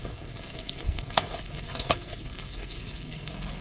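A few faint, scattered clicks and knocks with a soft thump about half a second in, from a large metal cooking pot being lifted off a wood fire and handled.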